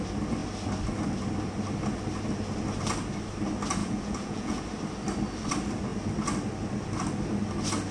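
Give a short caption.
Large-format printer running while it prints a roll of vinyl stickers.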